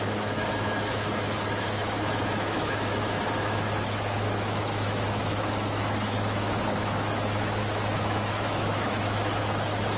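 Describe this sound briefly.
Military transport helicopter running on the ground with its rotors turning: a loud, steady drone.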